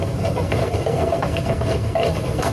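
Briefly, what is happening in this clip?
Hand screwdriver backing out the screws that hold a metal stand bracket to an LCD monitor's plastic back: scattered bursts of clicking and rattling of metal and plastic, with quieter stretches between.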